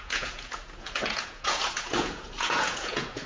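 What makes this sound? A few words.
footsteps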